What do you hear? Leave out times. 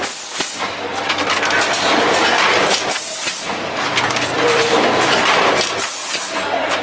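Rotary pouch packing machine running: air hiss and mechanical clatter from its grippers and pneumatics, surging and easing in repeated cycles.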